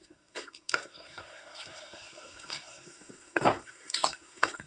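Raw potato slices pushed by hand off a steel plate into a pot of boiling water: a few sharp clicks and knocks, then a louder wet splash and slither of slices going in about three and a half seconds in, followed by more light knocks.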